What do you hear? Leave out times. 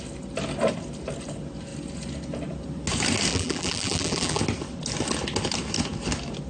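A spoon stirring a thick, wet mixture of ground beef, enchilada sauce, corn and shredded cheese in a pan, with soft scrapes and squelches.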